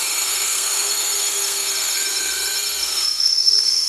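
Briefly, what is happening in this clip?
Corded electric drill spinning up and boring a hole through a metal frame plate.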